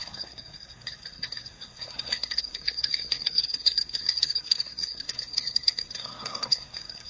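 Fishing reel clicking rapidly and irregularly as a hooked fish is played and wound in, the clicks thickest in the middle, over a steady high drone of insects.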